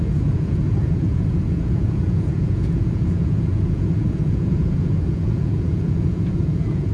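Steady low rumble of a Boeing 777-200 airliner heard from inside the cabin: engine and airflow noise.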